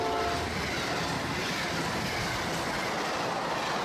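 Amtrak passenger train, diesel locomotive and stainless-steel cars, passing close at speed: a steady rush and rattle of wheels and cars. The tail of its horn ends about half a second in.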